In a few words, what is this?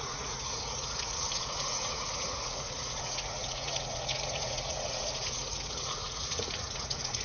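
garden hose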